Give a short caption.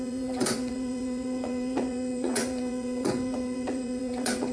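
Roland BN-20 printer running its ink-fill pump cycle, pumping ink through the supply lines into a newly installed printhead's dampers.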